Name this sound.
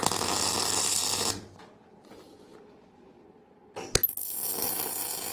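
welder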